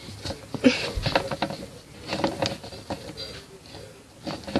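Soft, scattered taps and rustles of small plastic toy pony figures being handled and shuffled about on a surface.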